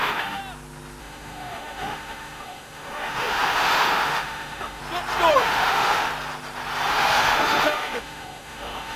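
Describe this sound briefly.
Large football stadium crowd cheering and singing after a goal.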